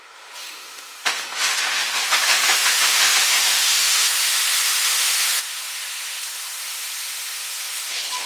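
Mixed vegetables poured from a bag into a hot, oiled non-stick frying pan, sizzling loudly from about a second in, like rain. About halfway the sizzle drops suddenly to a quieter steady sizzle while the vegetables are stirred.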